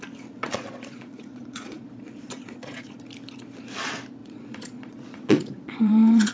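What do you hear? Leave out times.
Someone biting and chewing crunchy spicy chips, with scattered sharp crunches over a faint steady hum.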